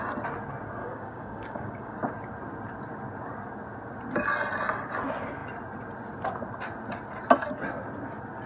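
A metal fork scraping and clicking against a plate while someone eats, with chewing. A sharp click right at the start, a louder scraping stretch about halfway through, and a few single clicks later.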